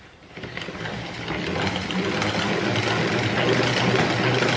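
Salad spinner turned by its crank handle, whirring as the basket spins wet lettuce dry. The whir starts about a second in, builds up, then runs on steadily.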